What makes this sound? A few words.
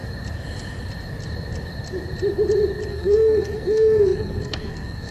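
owl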